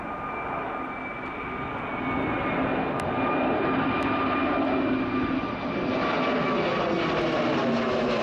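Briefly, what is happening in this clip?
Wizz Air Airbus A320-family twin-jet on take-off and initial climb: steady jet engine noise that grows louder as the aircraft comes overhead.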